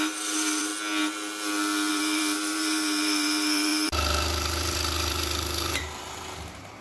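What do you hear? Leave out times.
Pégas 21-inch scroll saw running steadily, its fretsaw blade cutting through a wooden tree slice.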